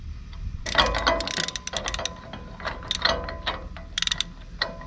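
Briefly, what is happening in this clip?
Ratchet clicking in quick runs and metal tools clinking as the outer spindle nut on the front hub is tightened.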